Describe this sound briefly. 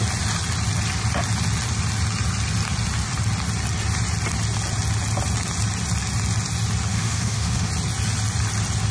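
Cabbage, bean sprouts and carrot sizzling as they stir-fry with pork in a frying pan, with now and then a light knock of a wooden spatula against the pan. A steady low hum runs under the sizzle throughout.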